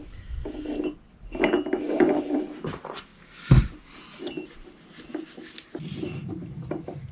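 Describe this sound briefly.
Hand-handling of a hinged plywood motor mount and string: rustling, light clinks and wooden knocks.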